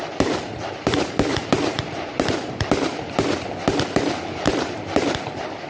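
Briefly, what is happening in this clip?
Fireworks display.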